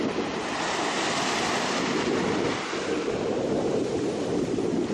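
Wind buffeting the microphone over the rush of surf: a steady, loud rushing noise with no distinct beats or tones.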